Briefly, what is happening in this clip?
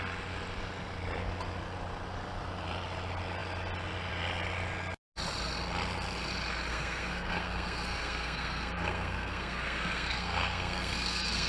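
New Holland T7040's six-cylinder diesel engine running steadily under load while pulling a large square baler.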